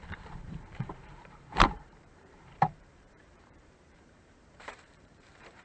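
Handling knocks and bumps as a camera is set in place, the loudest about two seconds in and a sharper one about a second later, with a faint rustle near the end.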